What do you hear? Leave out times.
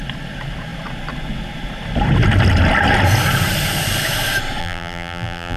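Scuba diver's regulator breathing heard underwater through a GoPro housing.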